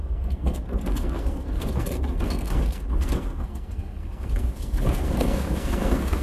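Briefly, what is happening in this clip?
Volkswagen Type 181 Thing's air-cooled flat-four engine running as the car drives over a dirt track.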